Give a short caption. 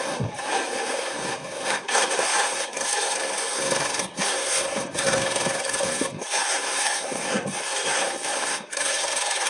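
Turning gouge cutting the outside of a spinning wooden blank on a wood lathe: a continuous rough scraping hiss of wood being shaved, broken by many brief gaps where the tool eases off the wood.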